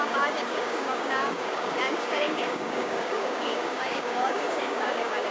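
A woman talking over the steady noise of city traffic and buses.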